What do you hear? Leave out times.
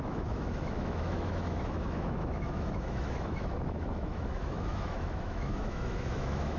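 A vehicle on the move: steady engine and road noise.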